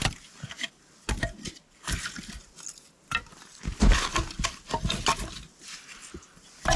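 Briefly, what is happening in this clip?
Wood being handled: irregular knocks and cracks, a few sharp, with some longer crunching bursts and quiet gaps between them.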